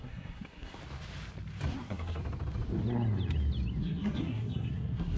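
Bass boat's outboard engine running at low speed, a steady low rumble that comes in about one and a half seconds in and keeps going.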